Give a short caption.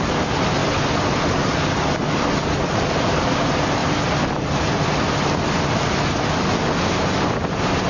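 Helicopter flying, heard from the air: a steady loud rush of rotor and engine noise with a low hum and wind on the microphone.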